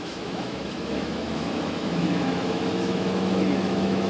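City transit bus engine and drivetrain running, heard inside the passenger cabin; about two seconds in it gets louder and a steady low whine comes in.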